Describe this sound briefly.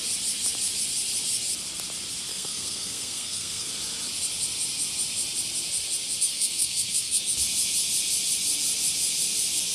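Cicadas singing in chorus.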